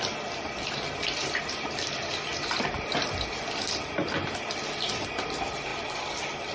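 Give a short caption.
Warm tap water running from a bathtub faucet and splashing over a plastic model tank hull held in the stream. A few sharp knocks come through.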